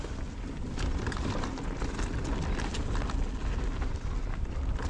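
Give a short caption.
Electric mountain bike riding down a rocky trail: wind buffets the camera microphone with a steady low rumble, while tyres crunch and the bike rattles and knocks over stones in many short sharp clicks.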